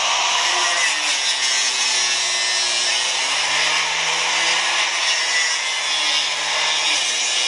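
Small corded angle grinder cutting through the motorcycle's metal exhaust pipe, running steadily under load with its pitch wavering slightly as the disc bites.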